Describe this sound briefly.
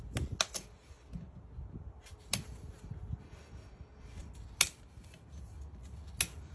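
Farrier's steel hand tools clicking against a horse's steel shoe.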